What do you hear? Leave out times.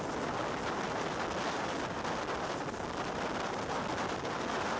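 Steady rush of a moving steam train's running noise mixed with wind buffeting a microphone held out in the slipstream.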